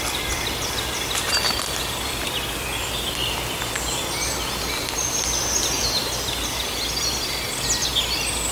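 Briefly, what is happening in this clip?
Small birds chirping and singing in the background, short high calls and trills coming and going throughout, over a steady low outdoor rumble.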